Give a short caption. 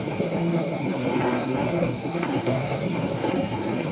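Steady rumbling of a large aluminium pot of rice and water coming back to the boil on the stove, with a few light knocks of a wooden spoon stirring it.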